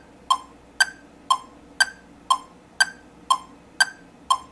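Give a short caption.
Metronome clicking at 60 beats a minute subdivided into eighth notes.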